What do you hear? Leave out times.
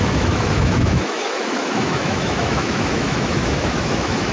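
Cowbells clinking irregularly over the rush of a mountain river.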